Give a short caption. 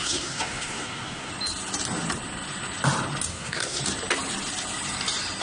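Automated charcoal filter making machine running.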